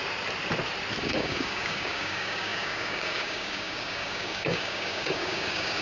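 Door latches and doors of a 2008 Ford Ranger extended cab being opened: two sharp clicks about half a second in, then two more near the end, over a steady low background hiss.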